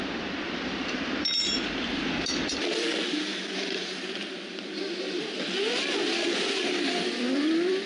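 A steel spanner working the nuts of steel anchor bolts on a steel base plate, with sharp metallic clinks about one and a half and two and a half seconds in. In the second half a vehicle engine in the background rises and falls in pitch.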